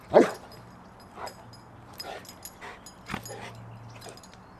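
Cane Corso giving one loud bark about half a second in on the 'watch' bark command, followed by several softer short sounds.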